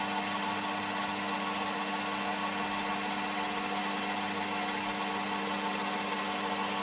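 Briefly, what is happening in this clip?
Small electric motor driving a belt-driven milling spindle, powered through a variable-voltage adapter.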